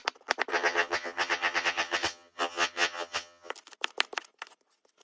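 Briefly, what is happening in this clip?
Kitchen knife chopping vegetables on a cutting board in quick runs of rapid strikes with short pauses between them.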